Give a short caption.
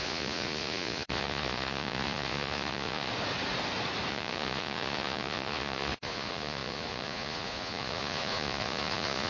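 Kunar River in full flow, its muddy water rushing and churning over rapids in a steady loud roar of water.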